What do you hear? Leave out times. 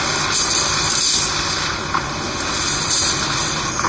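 Morphy Richards espresso coffee maker brewing into the cup.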